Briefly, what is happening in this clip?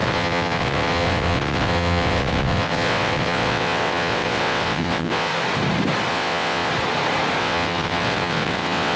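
Steady outdoor vehicle noise in three stretches that change abruptly. First comes a moderate hum.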